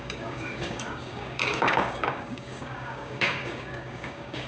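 Stainless-steel spoons clinking and scraping against a stainless-steel rice bowl and earthenware soup bowls (ttukbaegi), as rice is scooped into the soup and stirred. The clinks are irregular, with a loud cluster about two seconds in and a sharp single clink about three and a half seconds in.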